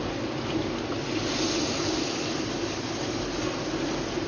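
Steady hiss of a pot of curry gravy simmering on a gas stove. The hiss grows brighter about a second in.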